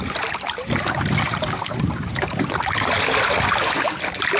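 Water splashing and sloshing against a boat's hull as a sandbar shark thrashes alongside, growing louder about three seconds in.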